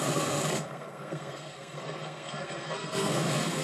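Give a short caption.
Rocket-motor roar of a ballistic missile launch on broadcast footage, played through a small screen speaker and re-recorded, so it sounds thin with no deep bass.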